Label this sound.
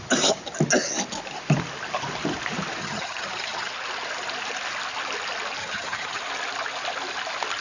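creek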